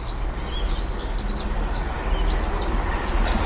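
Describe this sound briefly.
LMS Black Five 4-6-0 steam locomotive 44871 running through at speed with its train.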